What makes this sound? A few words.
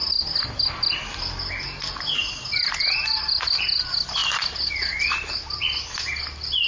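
rooster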